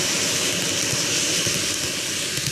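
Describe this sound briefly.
TOMIX N-gauge model trains (Meitetsu 8800 Panorama DX and KiHa 8200) running on plastic track around a banked curve: the steady rushing, crackly rolling noise of wheels and motors, rising and falling in level as the trains come near and draw away.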